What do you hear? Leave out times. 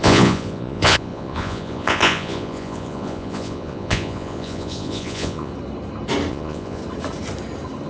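Whole fish being filleted with a knife on a plastic cutting board.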